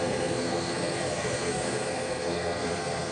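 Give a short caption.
ATR 72 turboprop's two Pratt & Whitney PW127M engines and propellers running at high power on the takeoff roll.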